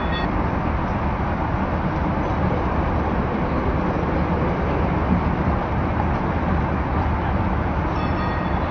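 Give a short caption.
Streetcar rolling along its rails: a steady low rumble and rattle.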